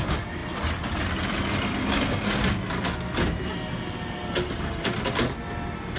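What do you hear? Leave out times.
Natural-gas Peterbilt garbage truck with a McNeilus automated side-loader running as it pulls up and stops, with air-brake hisses.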